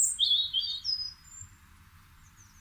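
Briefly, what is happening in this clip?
European goldfinches twittering.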